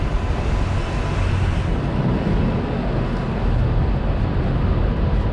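Busy city street ambience: a steady low rumble of traffic, with wind buffeting the microphone.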